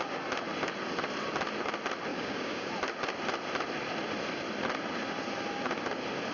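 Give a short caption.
Aerial fireworks display going off.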